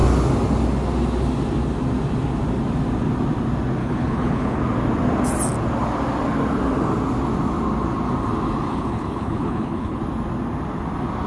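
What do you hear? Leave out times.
Steady road traffic from a nearby highway.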